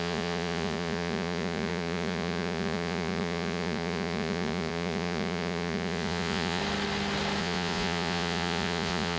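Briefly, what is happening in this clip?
Light aircraft engine and propeller running steadily at cruise with an unchanging drone, under wind rush across the open airframe that swells and eases a few times.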